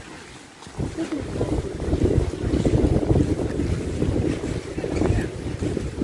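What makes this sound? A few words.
wind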